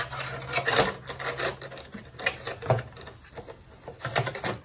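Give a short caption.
Irregular plastic clicks, taps and rattles of a thin polycarbonate RC truck body shell being handled and pressed down onto a Traxxas Rustler 4x4 VXL chassis.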